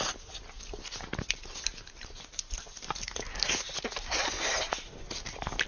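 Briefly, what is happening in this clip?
Close-miked biting and chewing of soft snow-skin mochi, with many small mouth clicks and smacks.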